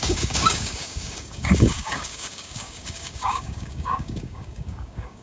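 A Doberman and a Chihuahua play-fighting, their paws scuffling through dry leaves and dirt, with a few short dog noises and a louder thump about one and a half seconds in.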